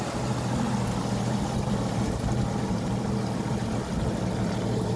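An engine running steadily with an even hum, holding one pitch without revving.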